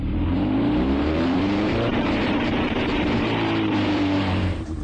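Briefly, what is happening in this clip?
Yamaha R1 inline-four sportbike engine revving hard through a Yoshimura RS-3 exhaust, its pitch rising and falling through repeated revs.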